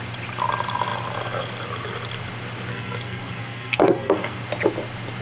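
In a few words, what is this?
pouring liquid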